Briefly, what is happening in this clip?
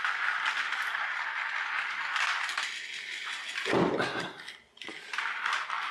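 Battery toy helicopter's small electric motor and plastic gears running with a steady rattling whirr as it drives along its slotted track.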